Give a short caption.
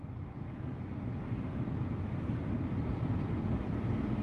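An arriving passenger train hauled by an EP07 electric locomotive.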